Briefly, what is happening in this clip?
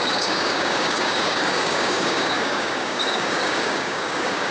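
Onboard audio of an FPV model aircraft in flight: steady wind rush over the camera microphone with a high, wavering whine from the electric motor and propeller. Occasional low thumps of gusts buffeting the microphone.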